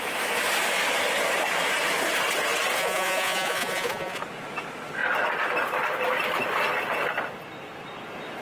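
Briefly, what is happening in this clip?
A lowered Infiniti Q45 rolling slowly over gravel, its tyres crunching the stones.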